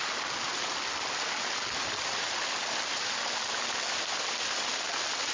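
Fountain water jets spraying and splashing into a basin: a steady hiss of falling water.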